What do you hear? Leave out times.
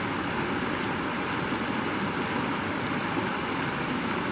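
Shallow creek running fast over rocks and small riffles: a steady, even rush of water.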